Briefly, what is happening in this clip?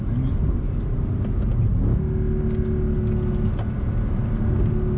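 Mercedes C63 AMG Edition 507's 6.2-litre V8 running under load on track.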